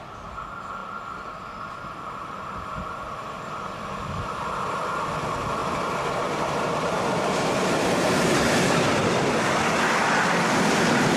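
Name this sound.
freight train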